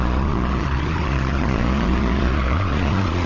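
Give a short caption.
ATV engine running under throttle, its pitch rising and falling again and again as the rider works the throttle, over a steady low rumble.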